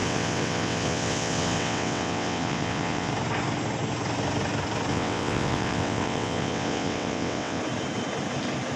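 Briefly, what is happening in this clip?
Mahindra CJ500 jeep engine running at idle.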